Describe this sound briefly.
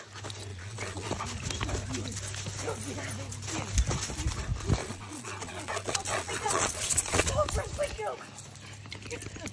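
A dog running and playing, its paws thudding on the ground in several bursts, with a steady low hum underneath.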